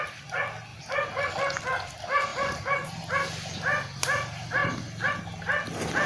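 A small dog yapping over and over, short high barks at about three a second, with a steady low hum underneath.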